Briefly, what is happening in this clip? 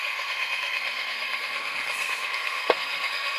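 Tsunami sound decoder in a model SD26 diesel locomotive playing an EMD 567D prime mover through its small onboard speaker as the model runs, with several held high tones and almost no bass. A few sharp clicks stand out over it.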